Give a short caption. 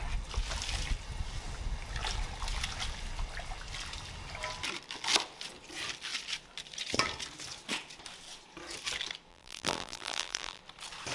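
Kitchen food-prep noise.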